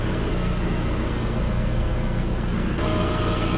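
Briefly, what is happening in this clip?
John Deere 5085M tractor's four-cylinder diesel engine running steadily, heard from inside the cab as the tractor drives, its note and loudness shifting a few times.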